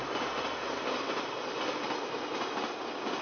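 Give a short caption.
Freight train of container wagons hauled by a JR Freight EF510 electric locomotive passing, with a steady rumble and wheels clacking rhythmically over the rail joints.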